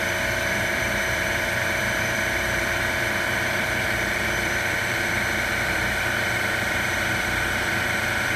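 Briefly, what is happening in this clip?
Milltronics RW15 CNC vertical machining center running under power: a steady high-pitched whine over a constant low hum.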